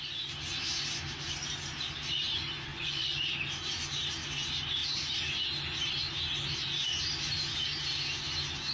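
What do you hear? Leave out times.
A flock of budgerigars chattering and warbling together, a dense continuous twittering.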